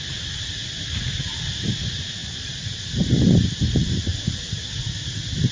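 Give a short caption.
Steady chorus of insects buzzing in the trees.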